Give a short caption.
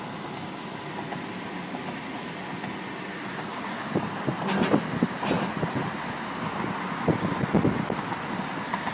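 Steady road and tyre noise from a car driving in traffic, heard from inside the car.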